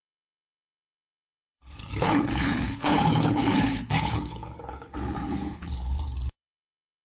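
Lion roaring, starting about one and a half seconds in, with several deep roars over some five seconds, then cut off abruptly.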